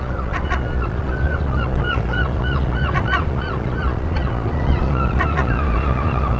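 A bird honking repeatedly: a run of short calls, two or three a second, lasting about five seconds, over a low steady rumble.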